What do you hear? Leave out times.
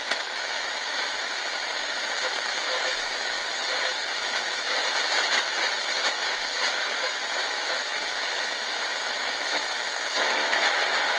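Shortwave static and hiss from the Tecsun GR-138 portable radio's speaker while it is tuned, with scattered crackles and faint whistling tones.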